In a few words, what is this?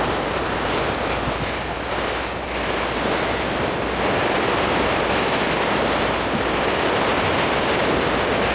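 sea waves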